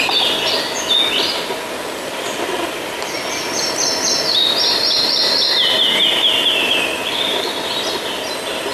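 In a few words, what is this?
insect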